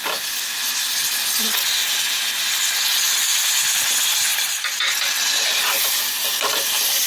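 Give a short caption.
Mutton pieces sizzling in hot oil and spice paste in a pressure cooker, stirred with a wooden spatula that knocks and scrapes against the pot every so often.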